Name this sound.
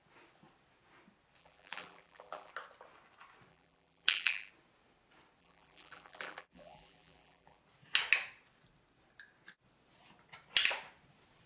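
clicker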